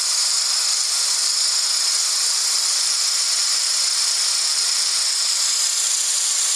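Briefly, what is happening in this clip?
Compressed air hissing steadily through a small nozzle and venturi line.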